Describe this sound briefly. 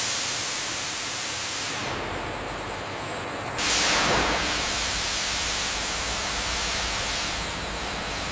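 Steady hissing of steam venting.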